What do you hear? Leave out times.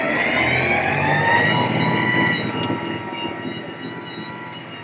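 Tractor and PTO-driven rotary ditcher pulling away into the cut.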